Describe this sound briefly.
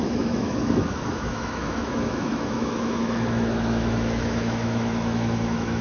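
Outdoor central air conditioner condensing units running: a steady low compressor hum under the whoosh of their fans.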